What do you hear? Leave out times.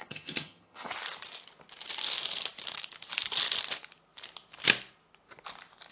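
Clear plastic packaging bags crinkling and rustling in stretches as keyboard accessories are handled and laid out, with a few sharp knocks in between.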